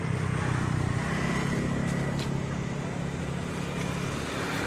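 An engine running steadily, a low hum that shifts slightly in pitch about a second in.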